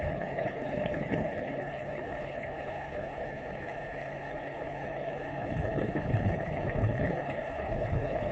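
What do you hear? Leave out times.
Underwater sound of an indoor swimming pool picked up by a submerged action camera: a steady machine hum with several fixed tones carried through the water, over muffled splashing and gurgling from a child kicking nearby.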